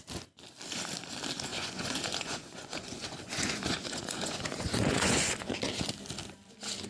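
Plastic courier mailer bag crinkling and rustling as it is handled and opened by hand, loudest about five seconds in.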